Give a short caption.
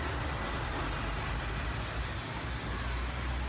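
City street traffic.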